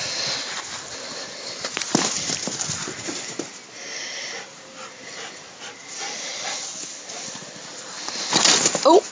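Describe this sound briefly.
A dog snuffling and breathing faintly as it noses a ball across a lawn, in otherwise quiet surroundings.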